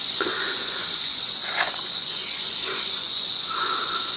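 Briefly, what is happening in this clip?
Tropical rainforest insect chorus: a steady, high-pitched drone that never lets up. Scattered short chirps and clicks sound over it.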